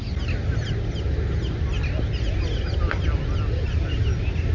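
Many small birds chirping over a steady low rumble, with one sharp knock about three seconds in.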